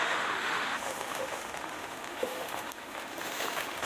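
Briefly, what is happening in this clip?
Beaten egg sizzling on a hot nonstick electric griddle as it is laid down in thin sheets, with a few light clicks of wooden chopsticks and spatula.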